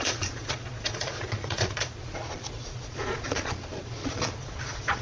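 Irregular light taps and clicks as a spiral-bound sketchbook with a kraft-paper cover is handled on a wooden desk and its cover opened.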